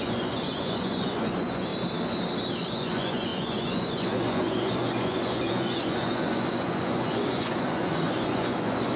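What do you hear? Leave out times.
Steady, loud factory machinery noise with a high squealing band, from a mesh-belt conveyor carrying coated aluminium frying pans through a curing oven.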